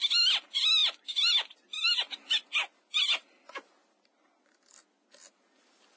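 Predator call squealing in a quick run of short distress squeals, each rising and falling in pitch, about three a second. The run stops about three and a half seconds in, and two faint squeaks follow a second later.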